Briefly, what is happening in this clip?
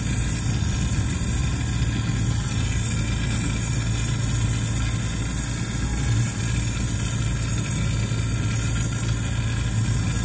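Steady rushing hiss of a glassworking bench torch's flame burning, with a constant low hum underneath.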